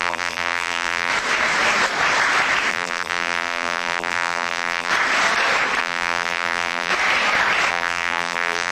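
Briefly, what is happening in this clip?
Audience applauding steadily after a sung performance, with a few brief calls rising above the clapping.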